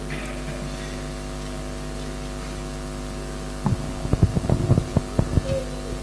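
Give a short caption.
Steady electrical mains hum from the hall's sound system.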